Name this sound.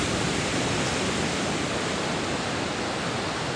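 ocean surf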